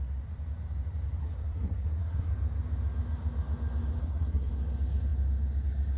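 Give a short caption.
Diesel-electric freight locomotives of a four-unit CN lashup approaching and passing under power.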